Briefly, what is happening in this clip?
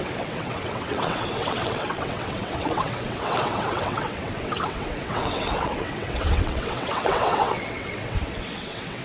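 Shallow river water sloshing and splashing in irregular surges as a person wades through it, over the steady flow of the stream.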